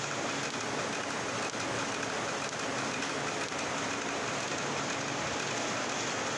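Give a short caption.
Milking parlour machinery running: a steady hiss with a low hum underneath, from the milking machines at work on the cows.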